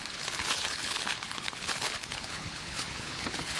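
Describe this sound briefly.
Wood campfire crackling and popping with a steady run of small snaps.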